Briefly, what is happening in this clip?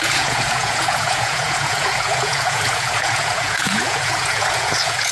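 Shallow mountain creek running steadily and faintly over rocks.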